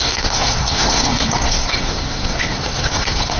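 A steel ladle stirring a thick, bubbling curry in a metal kadai, with scattered small pops and light scrapes.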